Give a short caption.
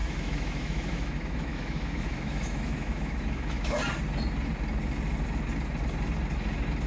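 Scania K230UB OmniLink bus engine running steadily, heard from inside the saloon.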